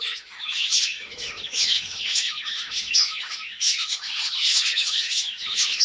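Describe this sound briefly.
A flock of budgerigars chattering and chirping without a break, many small calls overlapping.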